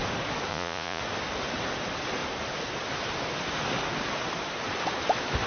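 Ocean surf breaking and washing over a shore of large rounded stones: a steady rush of waves, with a few brief knocks near the end.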